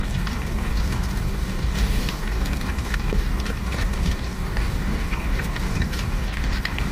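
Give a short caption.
Small forest stream trickling steadily over stones, with scattered faint clicks and rustles.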